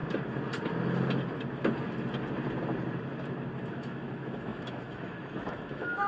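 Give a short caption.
Truck engine idling in the cab.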